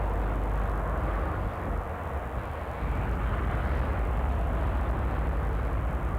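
Heavy haulage lorry's diesel engine running steadily as it hauls a low-loader carrying a locomotive, a loud, deep, steady drone.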